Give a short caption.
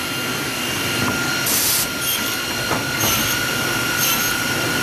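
Woodmaster WM-S260 optimizing cross-cut saw running with a steady high whine as its rubber feed rollers drive pine boards through. About six short, harsh bursts at irregular intervals are the saw cutting through the boards.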